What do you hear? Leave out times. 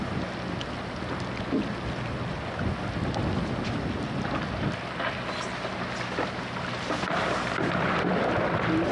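Steady low hum of a cruise ship under a wash of wind and light rain on the open deck.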